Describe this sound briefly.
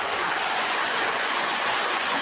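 Tri-ang Hornby M7 tank locomotive and its coaches running on 00 gauge model railway track: a steady rolling noise of wheels on rails and the small electric motor.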